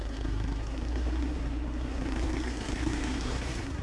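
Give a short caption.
Kawasaki KLX 230 dirt bike's air-cooled single-cylinder four-stroke engine running under way.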